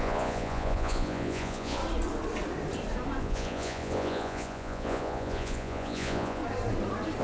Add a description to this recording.
soundwalk through hall 3 of the dong xuan center, a vietnamese indoor market with hundreds of shops where you will find everything and anything (food, clothes, shoes, electrical appliance, toys, videos, hairdressers, betting offices, nail and beauty studios, restaurants etc.) the city, the country & me: march 6, 2011